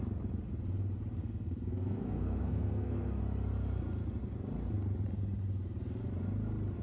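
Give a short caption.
Off-road vehicle engine running steadily while driving a rough trail, heard from on board.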